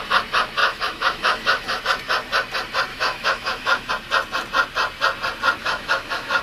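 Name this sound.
warning bell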